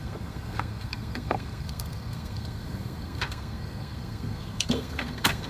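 Light plastic clicks and taps from handling an oil funnel and the oil-fill cap on a lawn mower engine, with a sharper click near the end, over a steady low background rumble.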